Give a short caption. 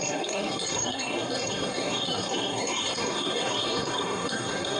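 Koshi chime, a bamboo tube with tuned metal rods inside, swayed by hand so the clapper keeps striking the rods: a constant stream of overlapping clear ringing tones.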